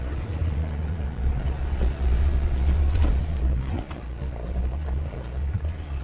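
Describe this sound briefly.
Loud low rumble around a car.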